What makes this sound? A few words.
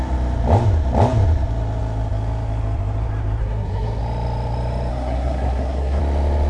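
motorcycle engine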